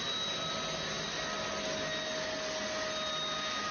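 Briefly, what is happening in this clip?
Homemade robot vacuum cleaner running, its three-phase suction motor giving a steady rushing whine whose pitch wavers slightly as the robot moves about.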